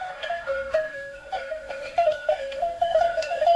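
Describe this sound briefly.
Bells on cattle clanking and ringing continuously as the herd shifts about in a wooden corral.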